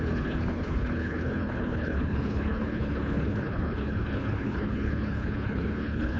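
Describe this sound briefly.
Can-Am Renegade ATV engine running steadily while riding, its pitch rising and falling slightly with the throttle, over a continuous rushing noise of wind and travel.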